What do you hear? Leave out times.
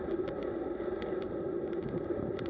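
Road bicycle riding at speed.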